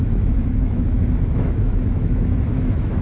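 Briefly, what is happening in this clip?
Steady running noise of a vehicle on the move, with wind buffeting the microphone.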